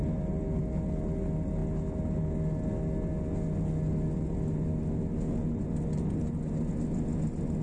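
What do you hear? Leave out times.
Airbus A320 turbofan engines at takeoff thrust, heard from inside the cabin over the wing during the takeoff roll and lift-off: a loud, steady drone of several held tones over a deep rumble.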